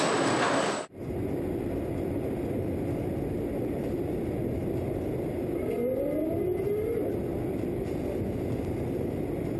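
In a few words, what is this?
factory machinery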